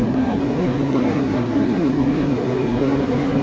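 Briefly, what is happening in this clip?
Volkswagen Golf 6 GTD's 2.0-litre turbodiesel under full acceleration, heard inside the cabin.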